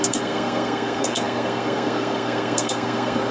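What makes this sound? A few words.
computer mouse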